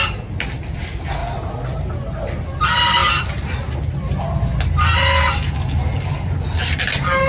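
Chickens clucking: four short calls spaced a couple of seconds apart, over a low steady rumble.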